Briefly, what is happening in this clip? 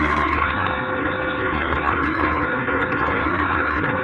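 Paramotor engine and propeller running steadily in flight.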